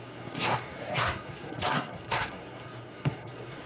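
Cardboard tear strip being ripped open along the edge of a sealed trading-card hobby box: four short, quiet ripping strokes about half a second apart, followed by a small click.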